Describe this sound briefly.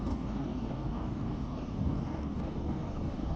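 Steady low rumble of a car's engine and road noise heard from inside the cabin in slow traffic.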